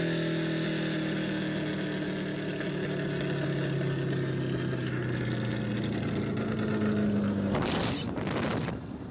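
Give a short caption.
Loud exhaust of a Toyota Corolla KE35 heard from inside the cabin on the move.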